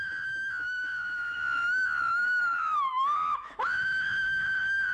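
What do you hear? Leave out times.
A woman screaming in pain, three long high screams in a row, as a lighter flame is held to her hand.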